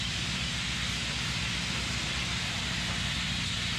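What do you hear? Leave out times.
Vapor-blasting nozzle (water, aggregate and high-pressure air) held against a concrete floor, giving a steady, unbroken hiss as it etches a narrow strip for line paint. A steady low hum runs underneath.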